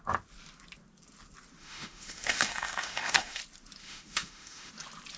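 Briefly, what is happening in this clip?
Hands working wet mud at the base of a mud oven: wet squelching, crumbling and crunching of mud clods as they are pressed into place.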